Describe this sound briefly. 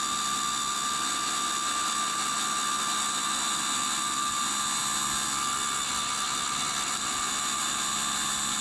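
Tool and cutter grinder running, its reinforced abrasive cutoff wheel grinding through a high-speed steel tool blank that the motorized work head turns against it. A steady whine with a hiss of grinding.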